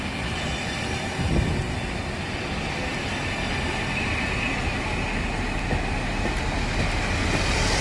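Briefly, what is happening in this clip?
Passenger coaches of a departing train rolling past, a steady rumble of wheels on the rails.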